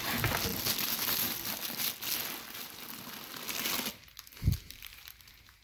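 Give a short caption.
Packing material crinkling and rustling as armour is unwrapped from its box.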